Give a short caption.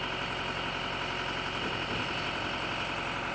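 Truck-mounted concrete boom pump's diesel engine running steadily while pumping concrete up the boom.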